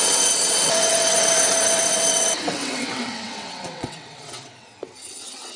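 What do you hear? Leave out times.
Table saw trimming the excess veneer off the edges of a veneered plywood panel: handling knocks and clatter first.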